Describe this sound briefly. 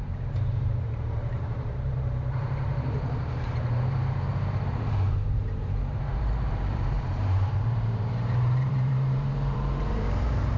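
Ford L-9000 fire truck's engine running as the truck drives, with road and wind noise.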